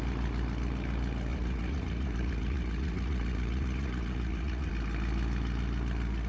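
Dodge Charger 392 HEMI V8 with a mid-muffler-delete exhaust idling steadily, a deep, even burble from the exhaust tips.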